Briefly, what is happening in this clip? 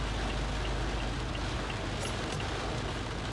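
Heavy rain drumming steadily on the car's roof and windscreen.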